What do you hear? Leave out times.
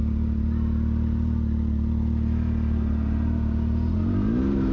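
Turbocharged side-by-side UTV engine heard from onboard while driving: it holds steady revs, eases off with a slowly falling pitch, holds again.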